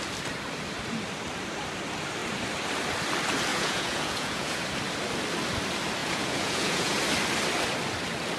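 Ocean surf washing through shallow water: a steady rush that swells a little twice.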